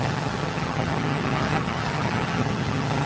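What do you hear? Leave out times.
Ford FE V8 of a 1973 Ford F100 pickup running at highway speed, heard from inside the cab.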